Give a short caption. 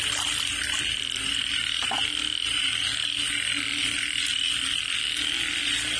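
Dense, steady chorus of many frogs calling, with a lower continuous calling beneath it. A few sharp clicks stand out now and then.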